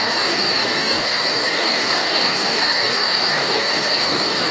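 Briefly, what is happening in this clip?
Steady chorus of crickets and other insects trilling at several pitches at once, the highest one a fast, even pulsing.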